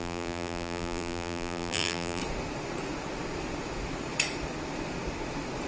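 A metal spoon clinking sharply against glass, three times, as powdered sugar is scooped from a glass bowl and spooned into tumblers of orange drink, over a steady background hiss.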